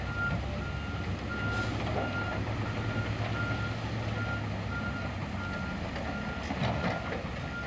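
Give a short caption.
Heavy diesel engines of dump trucks and a SHANTUI bulldozer running steadily.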